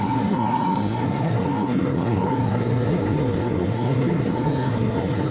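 Steady engine rumble and hull noise inside the passenger cabin of a boat underway, with a constant high-pitched whine running through it.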